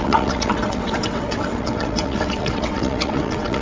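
Golden retriever puppy eating soft, wet homemade dog food from a stainless steel bowl: irregular wet chewing and smacking with many small clicks, two louder clicks near the start.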